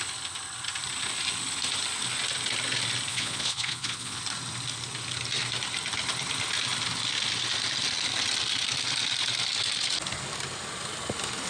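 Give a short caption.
Sound-equipped HO scale model diesel locomotive sounding its horn in four blasts.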